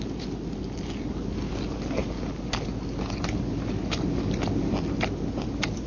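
A person biting into and chewing a lettuce wrap (ssam), with many short crisp crunches and mouth clicks over a steady low background.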